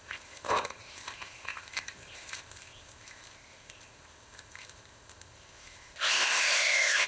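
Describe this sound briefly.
Cordless drill driving screw-in electric-fence insulators into a tree trunk.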